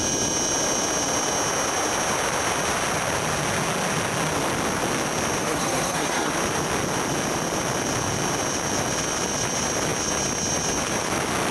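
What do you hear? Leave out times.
Align T-Rex 600 ESP electric RC helicopter in flight, heard through the GoPro mounted on its frame: a loud, steady rush of rotor and wind with a high motor whine.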